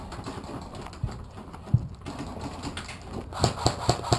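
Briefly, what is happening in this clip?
Footsteps and gear rustle of an airsoft player moving over a dirt barn floor.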